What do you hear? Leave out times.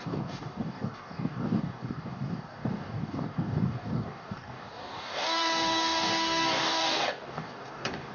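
Cordless drill driver driving screws into a garage door frame.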